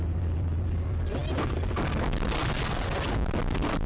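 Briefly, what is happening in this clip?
In-cabin drone of a moving car.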